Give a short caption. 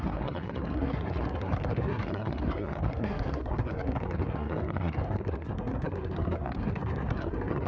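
Wind buffeting the microphone: a loud, steady rushing noise, heaviest in the low rumble, with no breaks.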